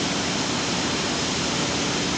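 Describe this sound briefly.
Loud, steady machinery din in a bulk carrier's engine room.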